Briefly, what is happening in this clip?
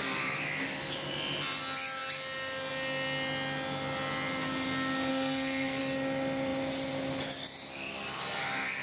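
Wooden-spoon production machines running: a steady motor hum with a held tone, mixed with clicks and rasping bursts of wood being machined.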